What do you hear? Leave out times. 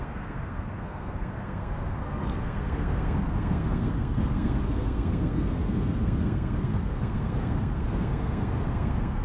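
A car driving slowly.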